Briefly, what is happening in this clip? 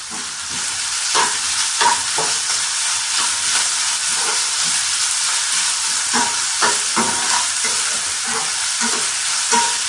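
Shredded vegetables sizzling in oil in a non-stick kadai.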